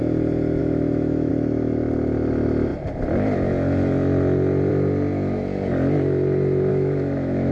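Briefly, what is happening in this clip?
Zontes G1 125 single-cylinder motorcycle engine accelerating hard through the gears. Its pitch climbs within each gear and drops at each of about five upshifts.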